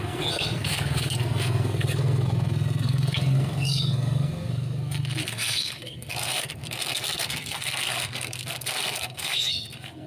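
A vehicle engine runs with a steady low hum for about the first five seconds. It then gives way to a run of sharp metallic clicks, clinks and scrapes from parts and tools being handled while a car's rear wheel hub and bearing are taken apart.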